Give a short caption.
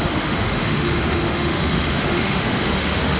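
Street traffic noise: a steady low rumble of passing vehicles.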